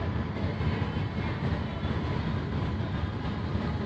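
Steady low rumble of a slow-moving vehicle: engine and road noise.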